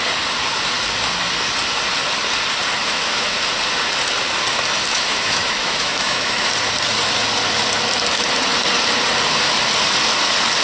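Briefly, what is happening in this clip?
HO scale model freight train rolling past on its track: a steady hissing whir of the wheels and motors on the rails, with occasional light clicks.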